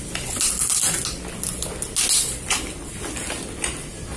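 Close-miked eating: chewing with irregular sharp crunches and clicks, the loudest about one and two seconds in, as hand-eaten rice and side dishes are taken from a paper wrapper.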